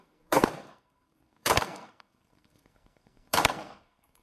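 Four pistol shots at uneven spacing, each a sharp crack with a short echoing tail, from shooters firing an ordered string of three consecutive rounds.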